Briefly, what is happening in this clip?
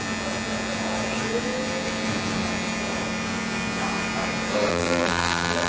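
Electric hair clipper fitted with a half guard, buzzing steadily as it runs through short hair at the side of the head to polish out weight lines in a fade.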